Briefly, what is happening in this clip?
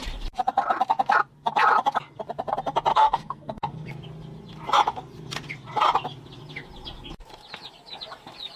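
Chickens clucking, mixed with scattered clicks and knocks.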